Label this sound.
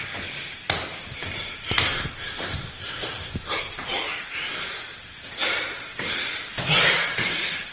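breathing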